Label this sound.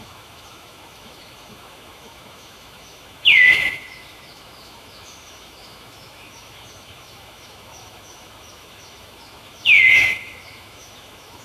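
animal call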